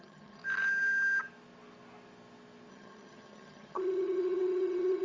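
Fire dispatch alert tones coming over a radio scanner feed: a short steady high tone about half a second in, then a steady lower tone held for over a second that steps straight up to the high tone near the end.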